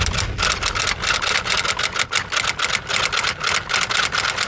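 Rapid, even typewriter-like key clicks, about eight a second, with a brief pause near the end.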